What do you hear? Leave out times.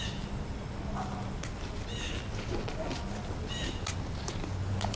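Handling noise from a box of nitrile gloves and a glass tabletop: rustling.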